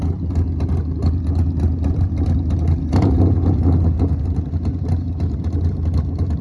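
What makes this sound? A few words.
motorcycle engine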